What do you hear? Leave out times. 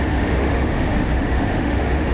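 Loud, steady drone of a ferry's engine room machinery.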